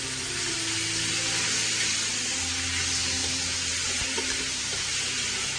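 Raw chicken gizzards sizzling steadily in hot oil and garlic in an aluminium pressure cooker, stirred with a spatula.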